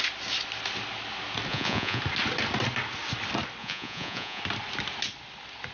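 Handling noise from a handheld camcorder being moved and set down toward a notebook on a desk: a run of irregular clicks, knocks and rustles, busiest in the middle. A last sharp click comes near the end, and it quiets after that.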